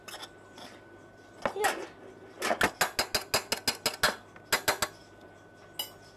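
Spoon clinking against a metal saucepan while stirring flour and cocoa powder: a quick run of sharp clinks, about seven a second, starting about two and a half seconds in and lasting under two seconds, then two more.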